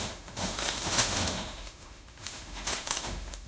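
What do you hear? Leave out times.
Puppies moving about and playing indoors: irregular clicking, tapping and rustling.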